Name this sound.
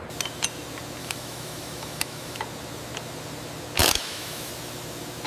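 ratchet wrench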